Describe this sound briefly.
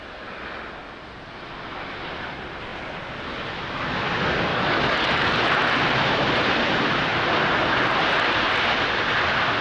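Airbus A350-900's Rolls-Royce Trent XWB jet engines during the landing roll-out.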